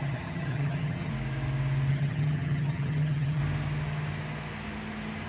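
A low engine-like hum that swells and then fades away about four and a half seconds in.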